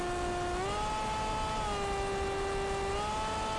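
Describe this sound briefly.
Emax RS2205 brushless motor spinning the propeller of a Z-84 flying wing in flight, a whine that rises and falls in steps with the throttle.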